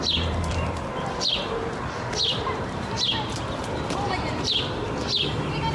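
A bird calling repeatedly: a short, high, down-slurred note roughly once a second, over a steady outdoor background hum.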